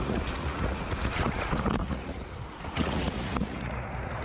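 Water splashing around an inflatable raft as paddles dig in, with wind noise on the microphone.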